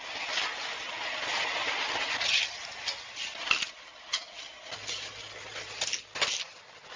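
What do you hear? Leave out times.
Hot Wheels die-cast toy cars clattering along orange plastic track, with many sharp clicks and a steady whirring from the battery-powered booster units that shoot them on.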